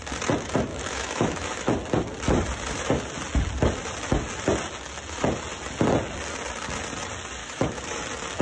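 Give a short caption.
Consumer fireworks going off in quick succession.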